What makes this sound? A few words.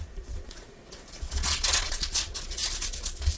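wrapper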